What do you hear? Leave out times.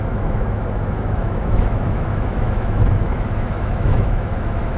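Cabin noise of a Volkswagen Westfalia camper van driving at speed: a steady low rumble of engine and tyres, with a few light clicks and rattles.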